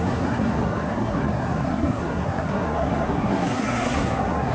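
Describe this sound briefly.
Steady low rumbling background noise.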